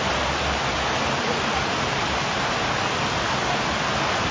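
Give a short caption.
Buckingham Fountain's jets and cascades spraying and falling into its basin: a steady, unbroken rush of splashing water.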